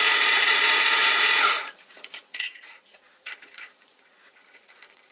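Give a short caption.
Metal lathe running at a steady speed, a steady machine sound made of many even tones.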